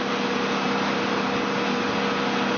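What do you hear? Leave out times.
Steady, loud engine drone with a low hum inside the cargo hold of a C-5M Super Galaxy.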